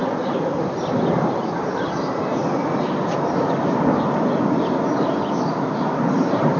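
Distant steady jet rumble of an Aermacchi MB-339 formation flying past, with small birds chirping repeatedly over it.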